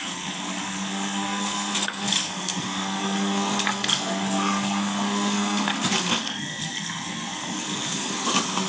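Electric juicer's motor running while beetroot, carrot and orange pieces are pushed down the feed chute, with sharp clicks and crunches as the pieces are shredded. The motor's hum holds steady, then wavers and dips in pitch under load from about six seconds in.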